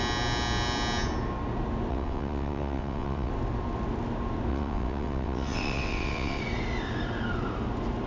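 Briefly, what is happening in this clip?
N700 Series Shinkansen train pulling out of the station.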